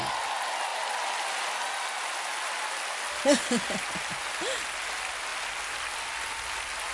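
A large audience applauding steadily, a dense even wash of clapping, with a brief laugh from a voice about three seconds in.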